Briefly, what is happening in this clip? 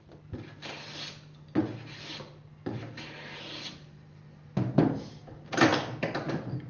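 Hand plane cutting shavings from a rough-sawn timber surface in about six strokes, each a rasping swish that starts with a sharp bite of the blade.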